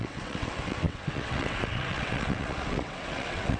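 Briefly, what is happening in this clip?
Wind buffeting the microphone in gusts, over the steady hiss and rumble of a taxiing twin-engine jet airliner's engines.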